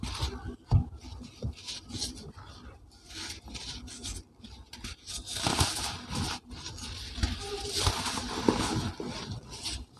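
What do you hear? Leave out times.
Hands crushing and rubbing a soft, dyed cement block over loose powder. It makes irregular dry crunches and scrapes as the block breaks apart and crumbs fall.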